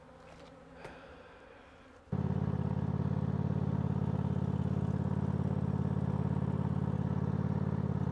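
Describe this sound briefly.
Scattered clicks and knocks from hive work.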